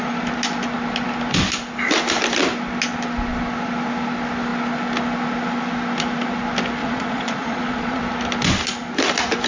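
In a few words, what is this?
salt gun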